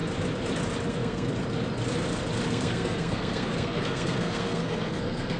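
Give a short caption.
Snowbird's Peruvian Tunnel conveyor-belt carpet lift running: a steady mechanical rumble with a constant mid-pitched hum.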